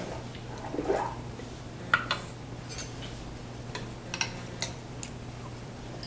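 A few light, scattered clicks and taps of cutlery against dishes, over a faint steady hum.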